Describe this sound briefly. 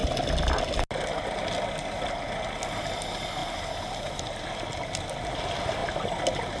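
Underwater ambience picked up by a diving camera: a steady muffled rushing hum.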